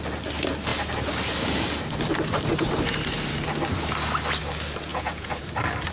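Pens scratching and tapping on paper at desks, with small scattered clicks and scrapes in a quiet room.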